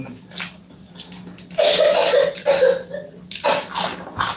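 A person eating. About two seconds in she makes a short voiced mouth sound while chewing, and near the end there are a few sharp clicks of chewing.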